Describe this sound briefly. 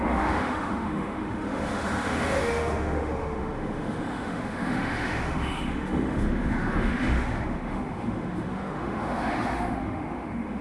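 Heavy vehicles and road-building machinery running.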